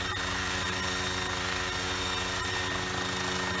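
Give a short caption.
Homemade coaxial helicopter's engine and rotors running steadily, with a steady high whine over the engine note.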